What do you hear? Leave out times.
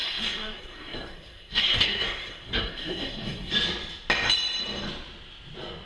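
Hand tool tapping and scraping against glass block and mortar.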